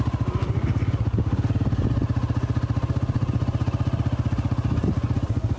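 Small motorcycle engine running steadily under way, a fast even putter with a strong low throb.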